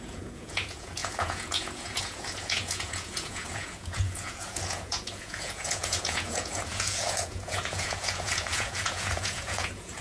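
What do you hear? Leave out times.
A silicone spatula mixes egg white into creamed butter and sugar in a glass bowl for cookie dough, making irregular soft stirring and scraping strokes.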